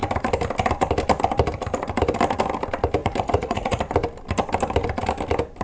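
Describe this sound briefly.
Apple M0110A keyboard with Mitsumi KAM mechanical switches being typed on steadily.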